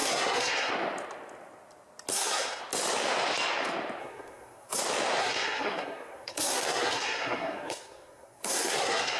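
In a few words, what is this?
rifle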